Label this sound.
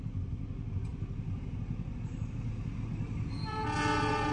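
train horn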